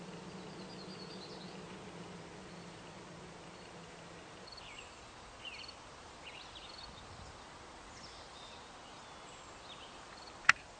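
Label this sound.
garden ambience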